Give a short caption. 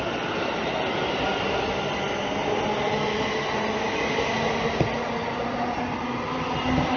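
Siemens Class 700 electric multiple unit pulling away from the platform, its traction motors whining in several tones that climb slowly in pitch as it gathers speed.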